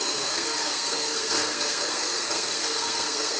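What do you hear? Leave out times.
Band saw running steadily, a constant motor hum under a bright hiss.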